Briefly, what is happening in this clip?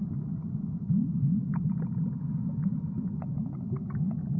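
A steady low rumble of bubbling water with faint ticks, as in a fish tank.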